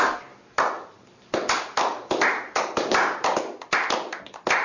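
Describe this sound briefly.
A slow clap.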